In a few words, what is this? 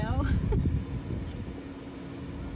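voices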